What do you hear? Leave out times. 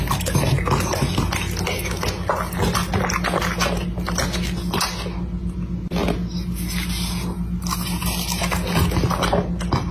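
A dog chewing and smacking its lips as it eats fruit and a boiled egg, many short irregular clicks over a steady low hum.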